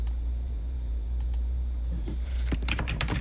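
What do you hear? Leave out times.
Computer keyboard typing.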